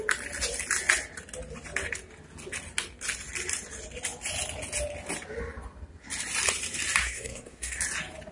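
Paper crinkling and rustling in the hands as a small paper strawberry is handled and green string is worked through it: faint, irregular scratchy crackles with a brief lull about five and a half seconds in.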